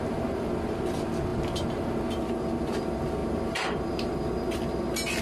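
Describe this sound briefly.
Steady hum of a ship's deck machinery, with a scattering of sharp metal clicks and clinks from safety-harness hooks and lanyard fittings being handled.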